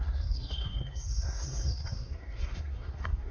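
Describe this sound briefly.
Footsteps on a woodland dirt path, with a few short bird chirps scattered through, over a steady low rumble on the microphone.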